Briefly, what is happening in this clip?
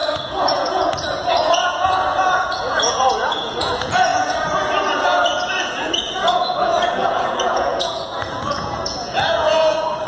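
A basketball is dribbled and bounced on a hardwood gym floor, the thuds echoing through a large gym along with players' and spectators' voices.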